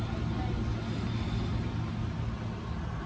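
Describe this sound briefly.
Keihan 600-series electric train running, heard from inside the front car: a steady low rumble of wheels on rail under a constant motor hum as it pulls out of the station.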